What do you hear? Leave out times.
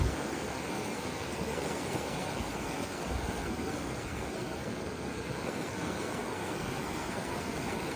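Shallow mountain river rushing steadily over rocks and small rapids.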